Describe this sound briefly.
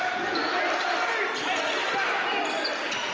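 Live game sound in a basketball gym: a basketball bouncing on the hardwood and scattered sharp knocks among voices echoing around the hall.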